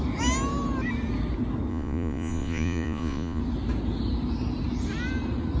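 Street cat meowing three times, the first meow the longest and arching up then down, over a steady low hum.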